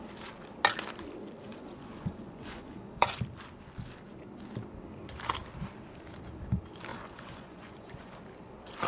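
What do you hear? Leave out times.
Kitchen utensils knocking and clattering during cabbage preparation.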